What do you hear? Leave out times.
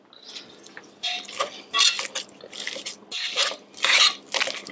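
Wire potato masher working butter into cooked potatoes in a stainless steel saucepan.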